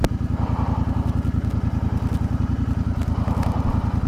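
Royal Enfield Interceptor 650's parallel-twin engine idling at a standstill with a steady, rapid beat. A single sharp click sounds just after the start.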